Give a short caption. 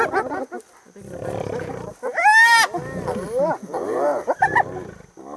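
Spotted hyenas calling excitedly, with several steep rising calls, over the growls of lionesses fighting over a warthog carcass.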